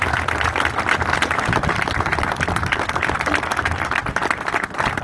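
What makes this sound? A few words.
crowd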